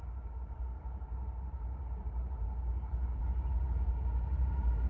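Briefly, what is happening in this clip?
Norfolk Southern diesel freight locomotives approaching at the head of a double-stack container train.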